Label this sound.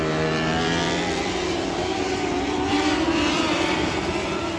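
race car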